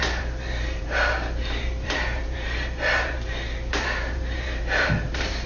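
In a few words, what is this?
breathing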